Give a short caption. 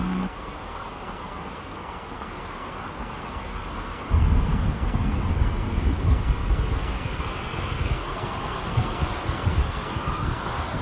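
Cars driving through deep standing floodwater, their tyres sloshing and throwing up spray, over a steady hiss of rain and running water.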